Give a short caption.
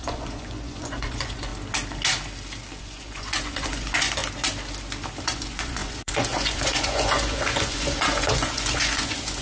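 Food frying in oil in a nonstick frying pan, a spatula tapping and scraping the pan now and then.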